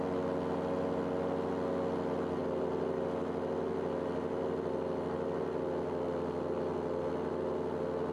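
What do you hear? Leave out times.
Paramotor engine and propeller running steadily in flight.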